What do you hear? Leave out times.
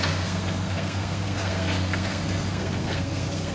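Diesel engines of high-reach demolition excavators running steadily under load, with scattered cracks and crunches as their hydraulic jaws break up reinforced concrete walls.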